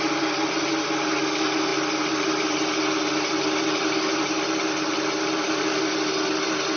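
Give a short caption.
OX SB-800 band sawmill running steadily, its band blade cutting lengthwise through a log to slice off a board, with a steady hum of a few tones under the cutting noise.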